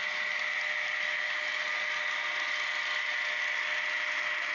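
HO-scale model trains running: a steady whirring hum of model locomotive motors and metal wheels rolling on the track, with faint ticking from the passing coaches.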